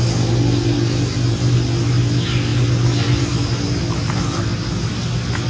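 A steady low mechanical hum, with a few faint small clicks in the second half.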